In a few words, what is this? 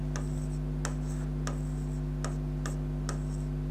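clicks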